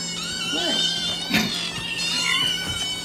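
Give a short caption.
A litter of hungry foster kittens meowing for food, several high-pitched cries overlapping without a break.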